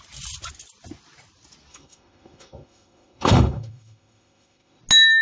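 Handling sounds in a car interior: soft rustling, then one heavy thump about three and a half seconds in, and near the end a sharp click with a short, bright ringing ding.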